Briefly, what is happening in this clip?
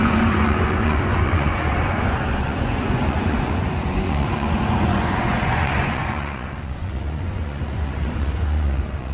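Diesel buses running and moving along a city street.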